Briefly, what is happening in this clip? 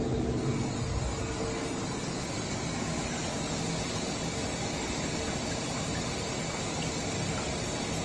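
Steady rush of running water splashing into a bathtub.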